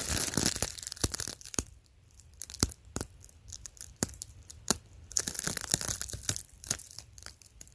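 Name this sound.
plastic wrap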